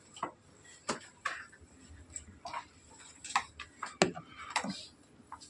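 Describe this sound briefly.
Irregular plastic clicks and knocks as the hard plastic wheel of a children's electric ride-on jeep is pushed onto its axle and worked into place by hand.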